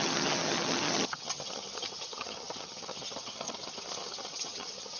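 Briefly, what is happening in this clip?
Bus engine hum and heavy rain inside a moving bus.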